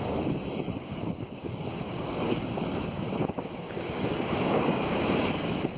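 Ocean surf breaking and washing up a sandy beach, with wind buffeting the microphone. The wash swells louder about four and a half seconds in.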